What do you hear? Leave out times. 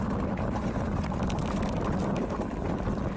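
Wind buffeting the microphone over the steady rumble of a Specialized Rockhopper mountain bike's tyres rolling downhill on a dirt trail, with frequent sharp rattles and clicks as the bike goes over bumps.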